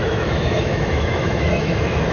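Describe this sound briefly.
Norfolk Southern diesel freight locomotives passing with a deep engine rumble. The horn sounds several notes at once.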